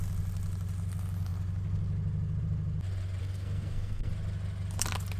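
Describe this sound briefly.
Car tyre rolling over and crushing plastic M&M's candy tubes and candies: repeated sharp cracks and crunches of the plastic breaking.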